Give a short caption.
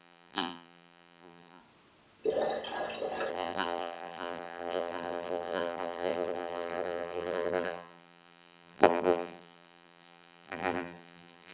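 Liquid poured into a glass Erlenmeyer flask to make dilute hydrochloric acid.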